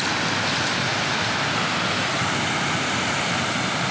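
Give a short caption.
Steady rush of water pouring through a dam's spillway gates and churning in the turbulent tailwater below.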